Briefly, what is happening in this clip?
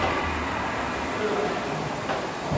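Concept2 rowing machine's air-resistance flywheel whirring as an athlete rows.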